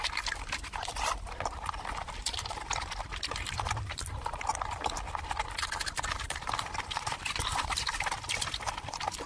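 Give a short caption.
Close-miked chewing and mouth sounds from eating mutton curry with soft luchi: dense wet clicks and smacks.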